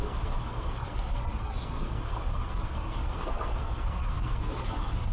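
Wind rumbling on the microphone outdoors, with faint bird chirps scattered through it.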